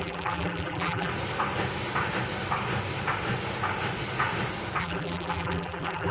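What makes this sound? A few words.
printing press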